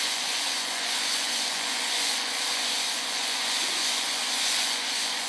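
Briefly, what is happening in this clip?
Snowmaking fan gun running: a steady hiss with a faint hum under it.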